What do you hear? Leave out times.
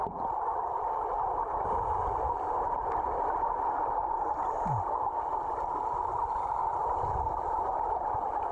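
Underwater sound heard through a camera's waterproof housing.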